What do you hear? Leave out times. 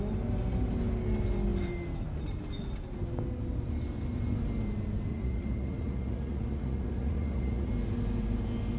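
Scania N230UD double-decker bus running, heard from the upper deck.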